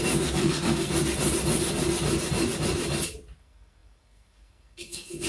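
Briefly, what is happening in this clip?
Mora semi-flex boning knife blade rubbed flat against a sharpening stone: a steady scrubbing in four long spells with short pauses between them. The sides of the blade are being ground down to thin it.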